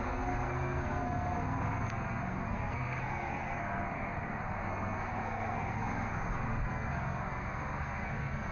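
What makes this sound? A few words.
traffic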